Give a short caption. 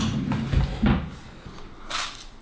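Knife and fork knocking and scraping on a plate as someone eats.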